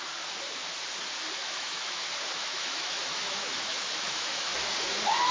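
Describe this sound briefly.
Steady rushing of a waterfall and stream, growing gradually louder.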